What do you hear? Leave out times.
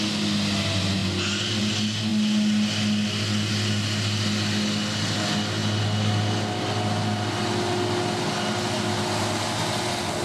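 Claas Jaguar 970 self-propelled forage harvester running at working revs while chopping rye, its engine and chopping drum giving a steady drone, together with the John Deere 6215R tractor hauling the silage trailer alongside. The pitch dips slightly late on.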